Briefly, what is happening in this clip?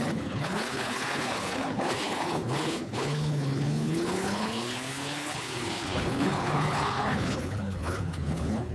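Old Japanese cars with straight-piped exhausts revving hard as they pull away, the engine note rising and falling again and again.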